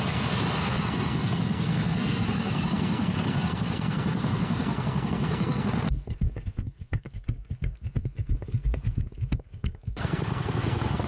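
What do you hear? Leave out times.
CH-47 Chinook tandem-rotor helicopter running loud and steady with its rotors turning.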